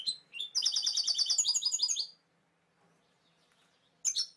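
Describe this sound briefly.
Domestic canary singing.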